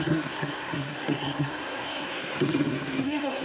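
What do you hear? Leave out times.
Electric hand mixer running steadily, its wire beaters whisking a thin egg-and-oil batter in a plastic bowl, with frequent irregular knocks as the beaters strike the bowl.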